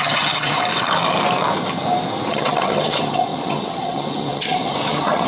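Surgical suction drawing saline lavage fluid out of a dog's open chest cavity, a wet, noisy sucking sound. A patient monitor beeps faintly about every two-thirds of a second.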